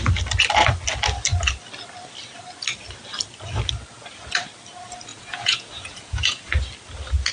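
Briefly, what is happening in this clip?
Close-miked chewing and mouth clicks of someone eating a meal of rice, pancit canton noodles and fried chicken by hand: irregular sharp clicks and soft low thumps, coming in clusters with short pauses between.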